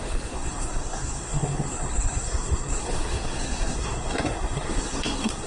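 Steady low background rumble, with a few light clicks and taps near the end as multi-tool pocket knives with their tools opened out are handled and set down on a wooden table.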